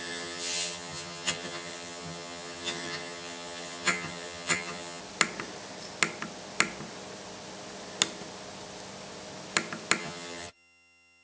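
Small push buttons on a Lamptron FC-8 fan controller clicking as they are pressed, about ten sharp single clicks at irregular intervals. Each press steps an LED through its colours. A faint steady hum runs underneath, and the sound cuts out completely near the end.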